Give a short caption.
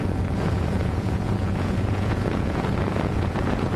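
DJI Phantom 2 quadcopter's motors and propellers humming steadily, heard from the GoPro mounted on the drone.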